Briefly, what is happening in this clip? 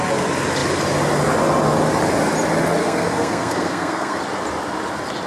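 A road vehicle passing.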